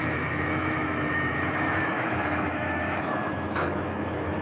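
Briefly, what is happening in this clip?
Caterpillar 320D hydraulic excavator's six-cylinder diesel running steadily under working load, with a whine that rises and falls slowly as the hydraulics work the boom.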